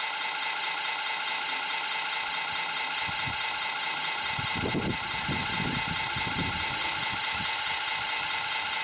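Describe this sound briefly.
Radio-controlled scale hydraulic excavator digging mud: a steady, high mechanical whine from its pump and motors, with lower rumbles coming and going as the arm moves.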